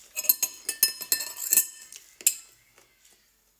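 Metal spoon clinking and scraping against a small glass bowl of ice cream, a quick run of clinks lasting about two seconds, with the glass ringing briefly.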